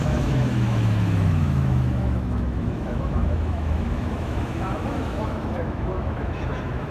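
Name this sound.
car engine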